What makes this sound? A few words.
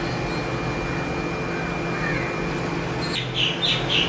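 bird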